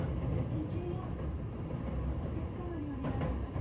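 Interior running sound of a Hankyu 3300 series resistor-controlled electric train travelling through a subway tunnel: a steady rumble of wheels and traction motors with wavering motor tones and brief clicks from rail joints.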